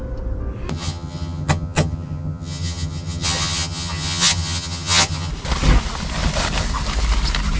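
Two sharp clicks, then crinkly rustling of nylon fabric as a folded inflatable air bed is pulled out of its bag and spread out, with a steady low hum underneath.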